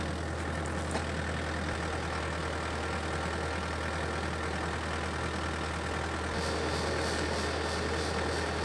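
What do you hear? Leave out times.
Leafy cuttings rustling and crackling as they are pushed into a wooden bin.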